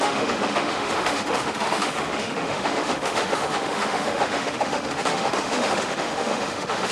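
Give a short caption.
Steam-hauled passenger train running over jointed track, heard from an open carriage window: a steady rumble and rush of air.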